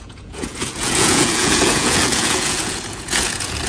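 Packaging rustling and crinkling as it is handled and pulled open, a steady scratchy rustle for a couple of seconds with a short break near the end.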